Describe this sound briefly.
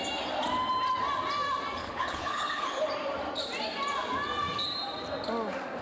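Echoing gym sound of a basketball game in play: a basketball bouncing on the hardwood court, with shouting voices calling out over a steady crowd background.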